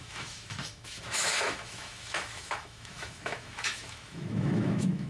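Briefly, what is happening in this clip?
Movement sounds of a person getting up and handling a blanket.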